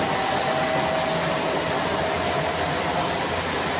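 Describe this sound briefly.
Model freight train running steadily around the layout: a continuous rolling noise of the cars' wheels on the track, with a faint wavering hum.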